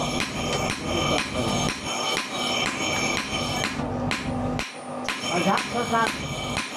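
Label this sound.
hammer on anvil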